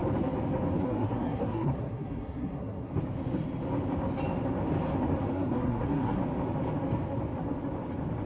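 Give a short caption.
Diesel train running steadily along rusty, rarely used branch-line track: a constant engine drone over the rumble and clatter of wheels on rail.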